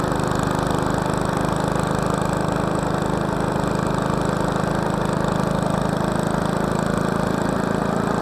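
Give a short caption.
Snowblower engine running steadily under load while the machine throws snow out of its chute.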